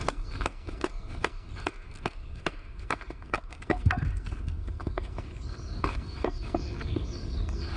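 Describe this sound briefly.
A full-tang knife being batoned through a stick of firewood.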